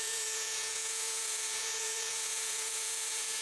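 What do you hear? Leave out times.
Electric rotary tool with a polishing wheel running against the steel jaw of an adjustable wrench.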